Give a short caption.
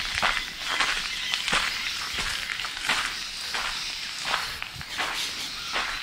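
Footsteps at a steady walking pace on a concrete floor.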